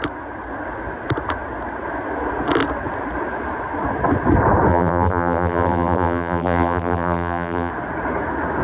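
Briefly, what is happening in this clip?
Hurricane eyewall wind ripping past at full force, rumbling on the microphone, with wind-driven rain and flying debris striking in many sharp ticks and knocks.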